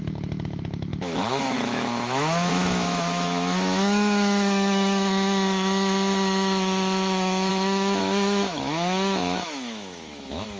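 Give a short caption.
Echo CS-620P two-stroke chainsaw running at full throttle cutting wood.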